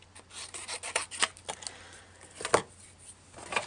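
A small piece of stamped cardstock being handled and slid over a work mat: a series of short, dry papery rubs and scrapes, the loudest a little under three seconds in.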